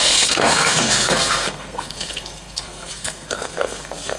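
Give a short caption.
Paper and card rustling as sheets of craft paper are slid out of a kraft envelope inside a cardboard box.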